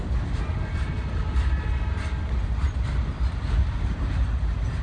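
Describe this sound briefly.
Norfolk Southern Triple Crown RoadRailer train rolling past, its highway trailers riding on rail bogies: a steady heavy rumble of steel wheels on rail, with scattered clicks as the wheels cross rail joints.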